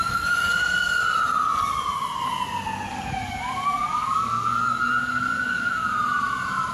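Ambulance siren in wail mode: a slow rising and falling tone, twice up and down, over a low rumble.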